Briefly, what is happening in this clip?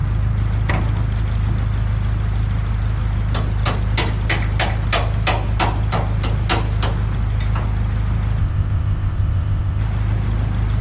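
Isuzu 4BE1 four-cylinder diesel engine of an Isuzu Elf NKR58E tipper truck idling steadily.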